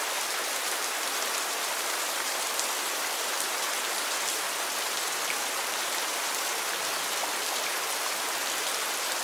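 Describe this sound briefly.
Steady rain: an even hiss with faint, scattered drop ticks, unchanging throughout.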